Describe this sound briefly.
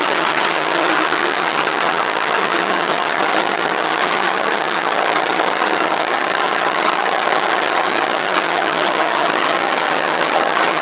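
Heizohack truck-mounted drum wood chipper running under load while a crane feeds it logs, chipping them into wood chips. The noise is loud and steady.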